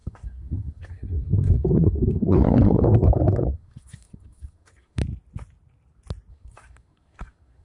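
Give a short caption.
Footsteps crunching on dry dirt and burned debris, a scatter of sharp crunches and snaps.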